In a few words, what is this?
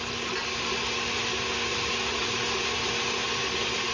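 stand mixer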